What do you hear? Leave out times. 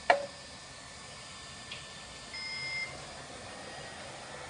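Sharp plastic clicks from handling an open laser printer.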